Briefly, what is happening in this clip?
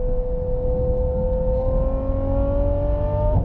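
Ferrari F12 Berlinetta's naturally aspirated V12 through an IPE Innotech valved exhaust, heard from inside the cabin under hard acceleration. The revs climb through the gears and fall sharply at each upshift, with a short crack at each shift.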